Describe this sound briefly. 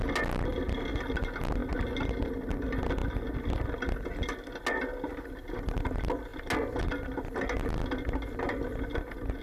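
A bicycle riding over a road, heard through the camera's sealed waterproof case: a steady rumble with frequent sharp clacks and bumps carried up through the bike's frame.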